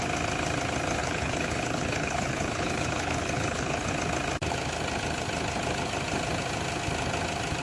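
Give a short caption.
Toyota Hilux Vigo pickup's engine idling steadily, just after being started, with a steady whine running through it.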